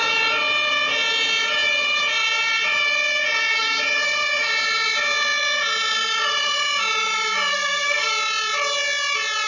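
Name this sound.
siren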